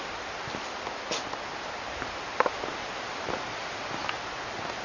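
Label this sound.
footsteps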